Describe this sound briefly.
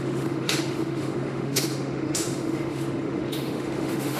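Close-up chewing of crispy fried chicken.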